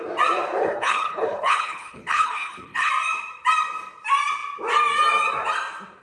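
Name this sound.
dog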